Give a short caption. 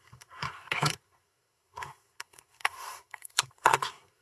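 Masking tape pulled and torn from a plastic tape dispenser and pressed onto plastic model hull parts, with the parts handled against each other: irregular rustles, scrapes and sharp clicks.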